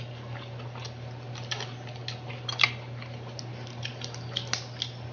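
Close-up eating sounds of a cooked mud crab being eaten by hand: scattered small clicks and crackles of crab shell being pulled apart, with chewing, over a steady low hum.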